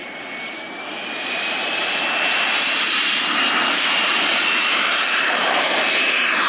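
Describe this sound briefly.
Radio-controlled model jet's engine running at high power through takeoff and flight.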